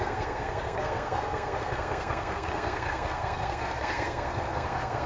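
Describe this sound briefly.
Outdoor rural ambience: a steady low background hum and rumble with faint, scattered bird chirps.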